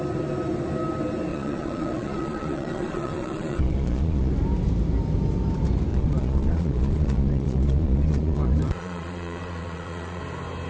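Cut-together recordings: a steady mechanical hum with a few held tones, then, for about five seconds, the loud steady low rumble of a jet airliner's engines heard from inside the cabin. It ends with a quieter steady hum with low held tones on the airport apron beside a parked Airbus A320.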